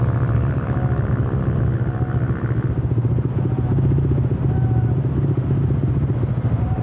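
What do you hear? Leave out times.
Small motorcycle engine running steadily at low speed, with road and wind noise.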